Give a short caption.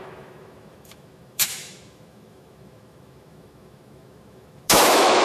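FN Five-seven pistol firing 5.7×28mm rounds.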